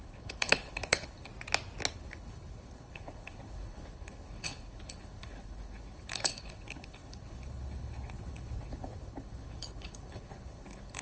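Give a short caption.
Tabby kitten crunching dry kibble, the sharp crunches coming in short clusters with quieter pauses between.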